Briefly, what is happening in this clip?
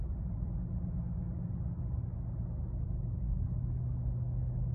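Car at highway cruise heard from inside the cabin: a steady low engine drone at about 2,500 rpm under road and tyre noise, holding an even pitch at about 55 mph.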